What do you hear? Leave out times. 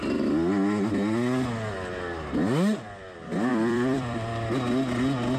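125cc motocross bike engine heard from on board, its pitch climbing and falling again and again as the throttle is worked around the track.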